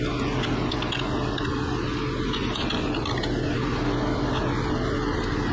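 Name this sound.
pliers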